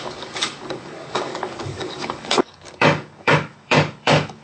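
Light handling of door lock hardware, then from about halfway a regular run of sharp clicks, two to three a second, as a hand screwdriver drives the mounting screws of a door lockset.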